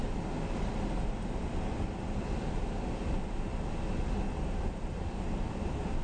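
Double-stack intermodal freight train rolling past: a steady rumble of well cars' wheels on the rails.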